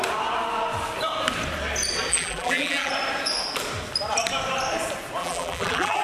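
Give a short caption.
Basketball game in a gymnasium: a basketball bouncing on the hardwood floor, sneakers squeaking, and players' voices, all echoing around the hall.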